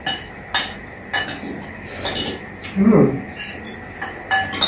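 Cutlery clinking against plates and bowls during a meal: spoons, forks and chopsticks tapping on dishes in scattered separate clicks. A little past the middle comes a brief low voice sound, the loudest moment.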